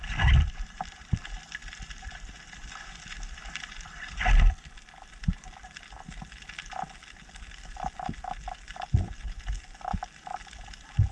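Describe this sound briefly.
Muffled underwater sound: scattered knocks and rubbing in short clusters over a faint steady hiss, from a speargun's rubber bands being pulled and squeaked to lure snappers in.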